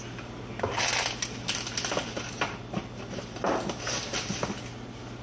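Light rustling and small clatters of items being handled on a kitchen counter and in an upper cabinet, with one sharper knock about three and a half seconds in, over a low steady hum.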